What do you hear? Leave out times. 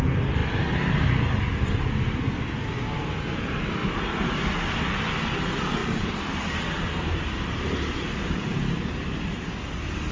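Busy city road traffic heard from among it: motor scooter and car engines running and tyre noise on a wet road, continuous throughout.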